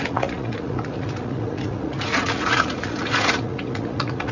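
Parchment paper rustling and crinkling in short bursts as it is handled while cut cookie dough is peeled off it, over a low hum that pulses about four times a second.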